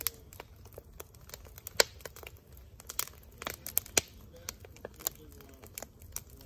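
Wood campfire of stacked logs crackling and popping, with irregular sharp snaps; the loudest snap comes about one and a half seconds in.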